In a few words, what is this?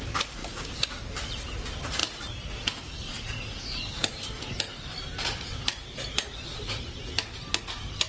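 clicks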